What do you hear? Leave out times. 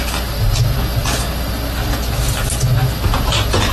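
Light, irregular clicks and scrapes of a trading card and clear plastic sleeve and toploader being handled, the card being slid into its protective holder.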